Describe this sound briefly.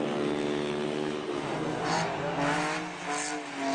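Racing engines revving hard and rising and falling in pitch as cars and a speedway motorcycle slide on a dirt track, with abrupt changes between clips.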